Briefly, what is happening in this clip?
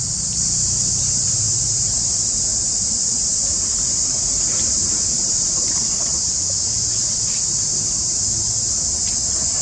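Steady high-pitched drone of a chorus of insects.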